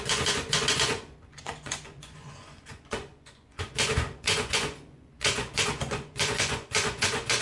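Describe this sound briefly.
Optima Elite 3 manual portable typewriter being typed on.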